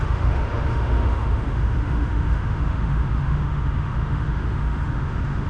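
Steady low engine rumble with a hiss of noise over it.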